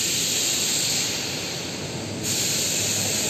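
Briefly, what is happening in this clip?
Loud steady hissing and rushing machine noise of the overhead bulk-bag loading crane at work in the factory hall.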